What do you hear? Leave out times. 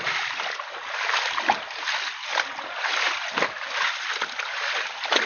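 Floodwater rushing and splashing over a road, a steady noisy rush.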